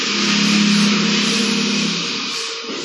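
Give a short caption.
A motor vehicle passing by.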